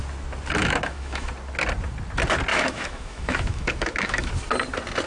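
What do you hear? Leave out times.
A stepladder being moved and set in place: irregular knocks and clatter.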